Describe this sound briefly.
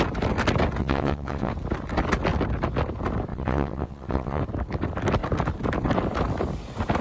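Wind buffeting the microphone of a camera riding on a moving vehicle. The rush is loud and gusty, with the vehicle's road and engine noise beneath it.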